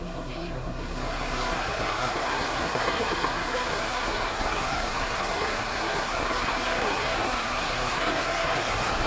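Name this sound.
bus engine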